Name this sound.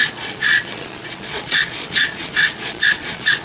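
hand saw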